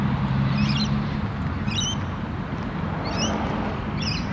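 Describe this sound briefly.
Birds calling: short, sharp, high chirps scattered through.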